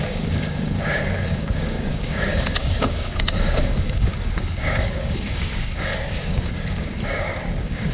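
Wind buffeting the microphone over the steady rumble of a cyclocross bike riding across a wet, muddy course, with a regular rasping sound about once a second and two sharp clicks about two and a half and three seconds in.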